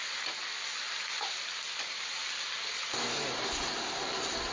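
Shrimp sizzling in hot oil in a wok, a steady hiss with a few light knocks of a ladle. About three seconds in, the low roar of the gas burner under the wok joins the sizzle.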